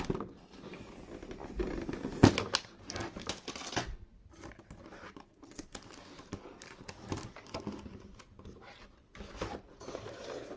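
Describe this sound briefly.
Plastic packaging crinkling and tearing as small plastic dollhouse toy pieces are unwrapped and handled, with many light clicks and taps.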